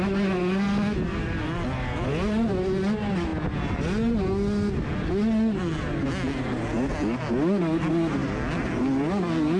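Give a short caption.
125cc two-stroke motocross bikes racing, their engines revving up and down constantly with throttle changes and gear shifts.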